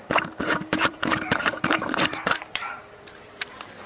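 Handling noise from a camera being taken off its tripod: a rapid, irregular run of clicks and knocks over a faint steady hum, dying away to quiet rattles a little before the end.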